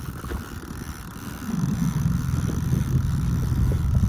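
A boat motor running: a low steady hum comes in a little under two seconds in, dips in pitch at first, then holds level.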